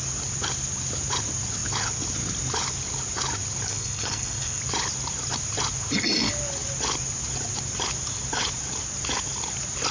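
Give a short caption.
A dog breathing hard in short, quickly repeated breaths.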